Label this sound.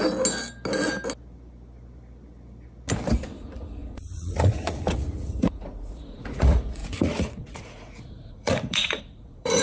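coffee maker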